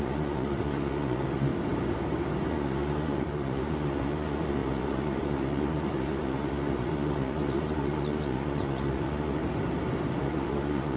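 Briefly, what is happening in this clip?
Steady low rumble of a vehicle engine running without change, with a faint even hum.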